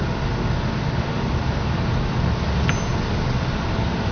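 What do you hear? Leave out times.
Steady low rumble of background noise with a faint hum, and a few faint sharp metallic clicks of hand tools working on a bicycle's rear axle hardware.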